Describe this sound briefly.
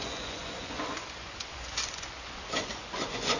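Steady hiss of rain.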